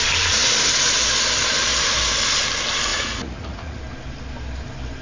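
Water pouring into a stainless pressure-cooker pot onto the frying chicken and vegetables, a loud steady hiss that cuts off suddenly about three and a half seconds in. Two light knocks near the end.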